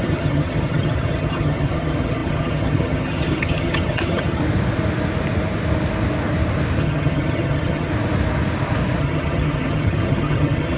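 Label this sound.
insect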